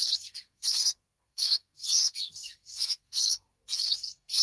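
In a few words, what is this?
sparrow chicks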